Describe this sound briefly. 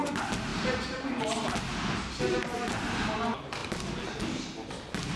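Gloved punches repeatedly striking handheld strike shields, a run of dull thuds at an uneven pace, with people talking in the background.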